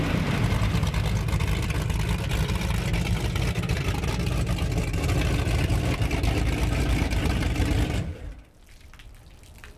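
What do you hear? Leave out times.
Mercury Racing 700 SCI supercharged V8 marine engine on a 36-foot powerboat, just started, running steadily at idle with a deep rumble through its exhaust tips.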